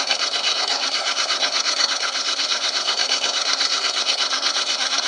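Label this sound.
oil tester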